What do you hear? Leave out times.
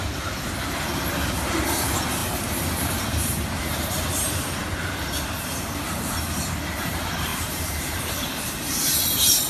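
A CN double-stack intermodal freight train rolling past close by: a steady low rumble of the well cars' wheels on the rails.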